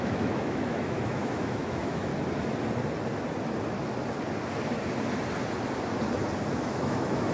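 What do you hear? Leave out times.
Sea waves breaking and washing up a pebble beach.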